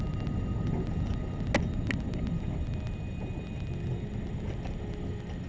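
Vehicle driving, a steady low rumble of engine and road noise, with two sharp knocks about one and a half seconds in, a fraction of a second apart.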